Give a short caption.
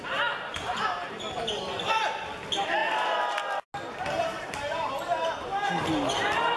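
Basketball game sounds: players and people courtside shouting and calling out over one another while a basketball bounces on the hardwood floor.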